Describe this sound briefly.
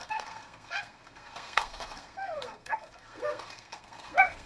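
A child yipping and whimpering in imitation of a small dog.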